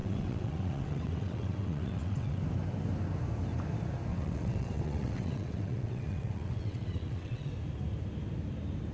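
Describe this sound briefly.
Steady low background rumble with a few faint, short high chirps over it.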